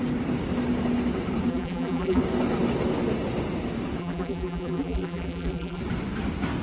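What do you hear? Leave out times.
Freight train of covered sliding-wall wagons rolling past: a steady rumble of wheels on rail.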